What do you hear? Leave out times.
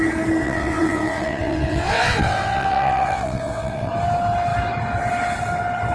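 Whine of a radio-controlled electric jet boat's motor and jet pump running across the water. It holds a steady pitch that steps up and down with the throttle.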